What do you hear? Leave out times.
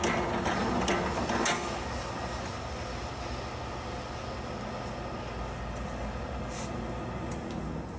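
Globe 3850 commercial meat slicer running in automatic mode.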